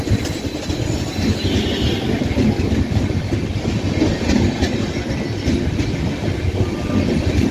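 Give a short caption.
Charminar Express passenger train running past a station platform.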